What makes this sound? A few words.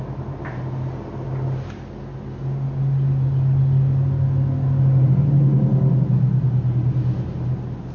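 hum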